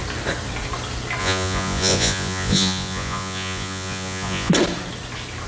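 A crying woman's sharp sobbing gasps: two short, loud catches of breath, about two and a half and four and a half seconds in, the second a quick double. Before them, faint small ticks of dripping water.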